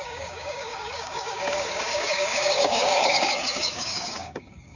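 A 1:12 scale MN D90 RC crawler's electric motor and gearbox whining, its pitch wavering with the throttle as it crawls over rough dirt. It grows louder and then cuts off abruptly near the end.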